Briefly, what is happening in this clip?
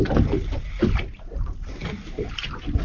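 Water sloshing against the hull of a boat at sea, with a steady low rumble and faint irregular splashes.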